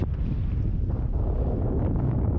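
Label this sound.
wind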